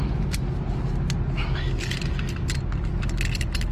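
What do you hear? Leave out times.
Heavy diesel engine idling steadily, with scattered metallic clicks and clinks from hands working a truck's air-line fittings.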